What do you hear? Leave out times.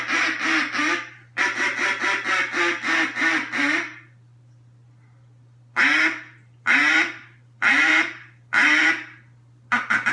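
Chick Meade reproduction Reelfoot duck call blown in a calling sequence: five separate quacks.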